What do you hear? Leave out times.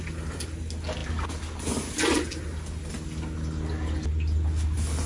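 Pieces of raw beef tripe and cow's feet dropped into a pot of boiling water.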